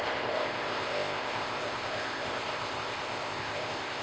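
HO-scale model trains running on the layout: a steady whirring hiss with a low hum under it.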